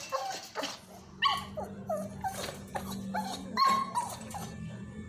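Pitbull puppy whining in a string of short cries that fall in pitch, two or three a second, with a louder yelp about three and a half seconds in.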